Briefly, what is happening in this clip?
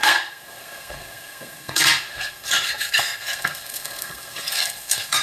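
Slotted metal spatula scraping and clinking against a stainless steel frying pan in a series of short strokes as it works under a pancake. A faint sizzle of the pancake frying sits underneath.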